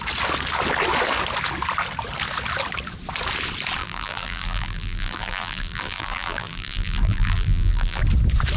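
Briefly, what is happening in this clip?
Irregular splashing and sloshing of shallow water in a rain-flooded field, as hands work through it catching fish.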